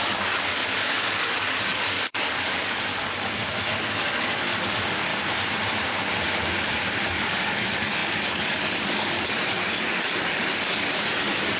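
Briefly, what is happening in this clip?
00 gauge model trains running on the layout's track: a steady hissing rattle of wheels on rail.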